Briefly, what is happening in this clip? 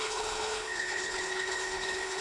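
Bluerock magnetic drill running, cutting a 3/4-inch hole through steel plate with an annular cutter: a loud, steady motor whine.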